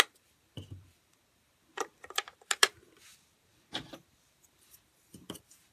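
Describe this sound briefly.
AA batteries being pressed and snapped into the plastic battery compartment of a ball-shaped Luna P kitchen timer. Several clusters of sharp clicks and taps.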